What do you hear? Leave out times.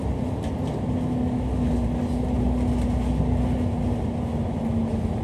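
Dennis Enviro500 MMC double-decker bus's engine and drivetrain heard from inside the upper deck.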